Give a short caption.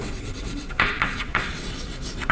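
Chalk writing on a chalkboard: faint, irregular taps and scratches as the chalk forms letters.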